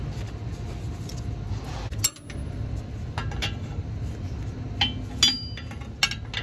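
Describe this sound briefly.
A wrench and socket clinking against metal as a new oxygen sensor is threaded into the exhaust and tightened.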